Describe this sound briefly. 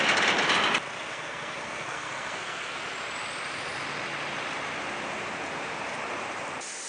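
City street traffic noise.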